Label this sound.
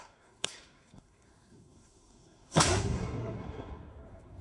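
firecracker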